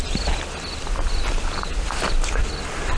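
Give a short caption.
Footsteps on stony, gravelly ground: irregular crunches and knocks, with a low wind rumble on the microphone.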